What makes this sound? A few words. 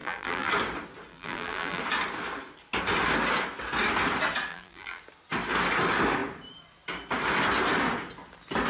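rotisserie spit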